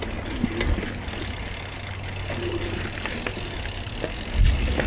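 XC hardtail mountain bike rolling down a dirt singletrack: a low rumble of tyres and wind on the mount, with scattered clicks and rattles from the bike. A heavy thump about four and a half seconds in as the bike takes a bump.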